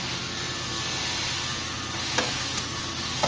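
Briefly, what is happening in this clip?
Steady hiss with a few light knocks and clicks.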